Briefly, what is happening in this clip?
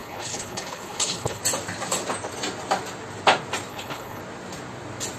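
Nail clipper snipping excess plastic off an action-figure part.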